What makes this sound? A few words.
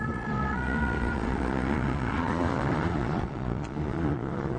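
siren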